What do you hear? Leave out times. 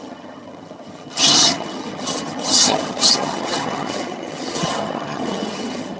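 Chalk scraping and rubbing on a blackboard in a series of short strokes as the board is written on and wiped.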